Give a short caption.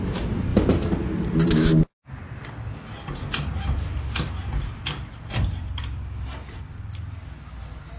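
Power drill with a step drill bit cutting through sheet-metal core support.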